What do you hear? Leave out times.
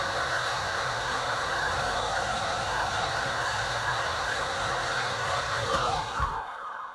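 WLtoys V262 quadcopter's motors and propellers whining steadily in flight, the pitch wavering slightly with the throttle.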